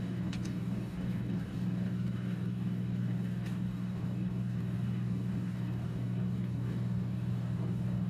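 Steady low machine hum of the processing equipment running at constant speed, an even drone with no change in pitch or level.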